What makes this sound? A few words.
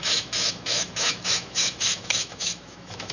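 aerosol spray can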